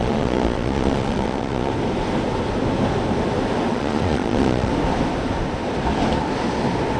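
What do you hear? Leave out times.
Sea surf washing against a rocky shore in slow swells, with wind buffeting the microphone.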